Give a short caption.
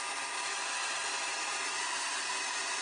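Le Compact hand-held hair dryer blowing steadily, with a faint whine over its rush of air, while hair is blow-dried through a vented brush.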